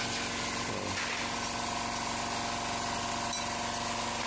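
A steady machine hum made of several held tones with a fine, even pulse underneath, with a few light tool clicks and a short scrape about a second in and again near the end.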